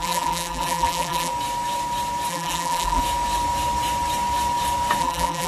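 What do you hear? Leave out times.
Kaleido M10 Sniper Pro electric drum coffee roaster running steadily mid-roast, with its exhaust fan set to 60% to draw off heat and slow the rate of rise. It makes a steady whine over a soft hiss.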